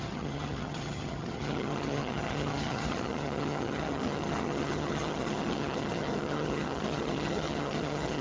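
R-46 subway train pulling into an elevated station, its wheels running steadily on the rails. The sound gets louder about one and a half seconds in as the cars come alongside, then holds.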